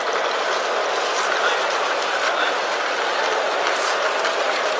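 Steady background din of a large, crowded hall, with indistinct voices blending into an even hum and a few faint clicks.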